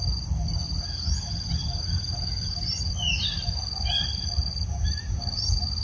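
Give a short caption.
Chorus of insects trilling.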